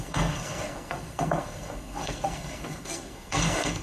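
Scattered light knocks and clinks of a kitchen utensil against a pasta pot, about six in all, the loudest about three and a half seconds in, while cooked spaghetti is drained and lifted out.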